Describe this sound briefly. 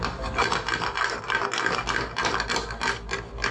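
Minced garlic and chili frying in olive oil in a frying pan, the oil crackling in quick irregular pops.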